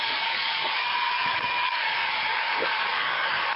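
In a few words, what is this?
hair dryer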